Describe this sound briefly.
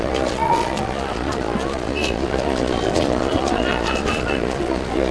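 Outdoor ambience of indistinct distant voices, with small birds chirping.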